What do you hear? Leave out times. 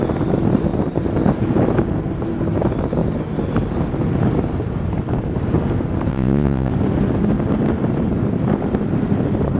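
Snowmobile engine running at speed over a snowy trail, its pitch shifting a little as it goes, with wind noise on the microphone and a steady patter of small knocks and rattles.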